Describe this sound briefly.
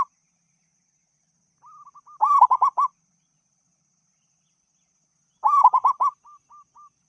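Zebra dove (perkutut) cooing.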